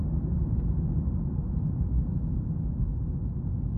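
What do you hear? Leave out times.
Steady low rumble of a car's tyres and engine heard from inside the cabin while cruising along a paved road.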